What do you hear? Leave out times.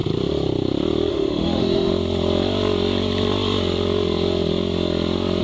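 Yamaha WR250 dirt bike's 250 cc four-stroke single-cylinder engine running under throttle over rough ground, revs rising and falling as the rider works the throttle.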